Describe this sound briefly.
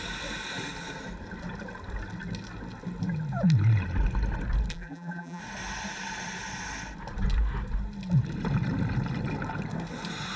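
Scuba diver breathing through a regulator underwater.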